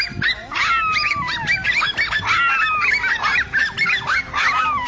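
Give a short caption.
Several dogs yelping and barking at once in a dense, overlapping chorus of short high calls, with a few drawn-out falling whines.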